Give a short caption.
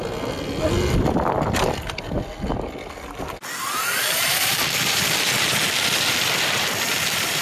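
Wind rushing over the microphone and tyre noise as a Segway X260 electric dirt bike is ridden at speed, with the sound changing abruptly a few times.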